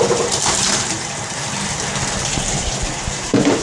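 Tap water running steadily into a bathtub, with a splashing clatter of small rubber ducks being tipped into the water about half a second in. A brief knock near the end.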